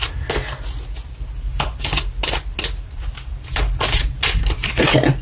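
Tarot cards being shuffled by hand: a quick, uneven run of soft card clicks and slaps, about three or four a second.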